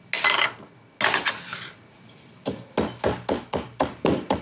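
Chopped yam and Job's tears going into a ceramic mortar with two short rattles, then a wooden pestle pounding them in quick, even knocks, about five a second, starting a little past halfway.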